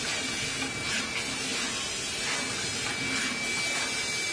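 Steady hiss and hum of an automatic flex-PCB supporting-tape mounting machine at work, with a constant high-pitched whine and faint, slightly louder swells about every second.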